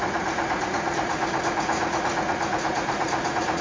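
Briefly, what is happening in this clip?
YMM20 rice mill running steadily under load, driven by a Yanmar TF300 single-cylinder diesel engine, with its grain elevator working: a loud, even mechanical din over the engine's fast, steady beat.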